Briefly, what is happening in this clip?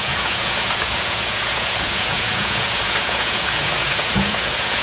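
Floured chicken wings being deep-fried in hot oil in a countertop deep fryer.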